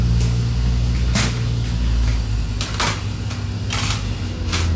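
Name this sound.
bottles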